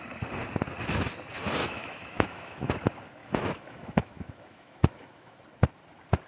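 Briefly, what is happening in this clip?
Shallow river water running steadily over rocks.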